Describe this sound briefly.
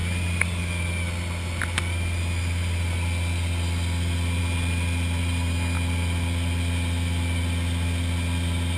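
Cessna 172's piston engine and propeller droning steadily in flight, heard inside the cabin.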